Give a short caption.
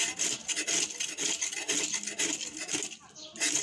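Snakehead fish being scaled by drawing it against the fixed blade of a boti floor knife.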